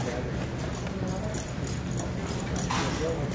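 Horse walking on soft arena dirt and stopping, over a steady low hum and background voices.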